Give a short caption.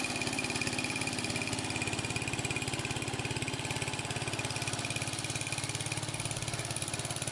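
Small engine of a narrow wooden motorboat running steadily as the boat travels along the river.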